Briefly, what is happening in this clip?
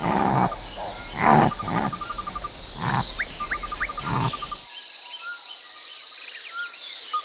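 Animal calls in turn. First a frog chorus croaking over a steady high insect trill.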